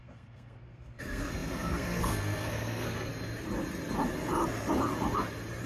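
Dyson cordless stick vacuum switched on about a second in and running steadily with a low hum and a high whine, with a few short louder sounds over it in the second half.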